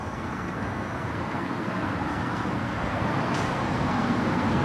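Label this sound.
traffic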